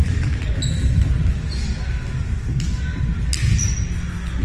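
Sneakers squeaking briefly on a hardwood gym floor and a few sharp slaps of a roundnet ball being hit, over low thudding and the echo of a large sports hall.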